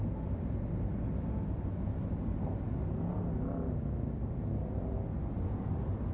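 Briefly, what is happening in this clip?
Aprilia RSV4 RF motorcycle ridden at a steady speed: a loud, steady rush of wind and road noise on the microphone, with the V4 engine running underneath.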